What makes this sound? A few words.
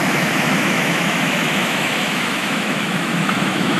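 ocean waves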